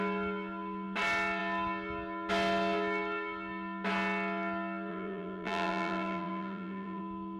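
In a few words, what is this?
church bell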